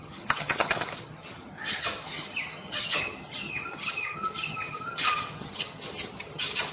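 Thin, high-pitched animal calls, a string of short chirping tones through the middle, over scattered rustles and knocks.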